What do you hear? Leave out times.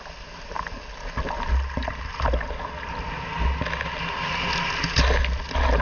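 Small sea waves surging up a sandy beach and washing right over a camera at the water's edge.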